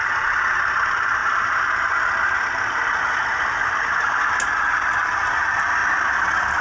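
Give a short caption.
DCC sound decoder in a model Class 37 diesel locomotive playing a recorded English Electric V12 diesel engine under power, through the model's small onboard speaker.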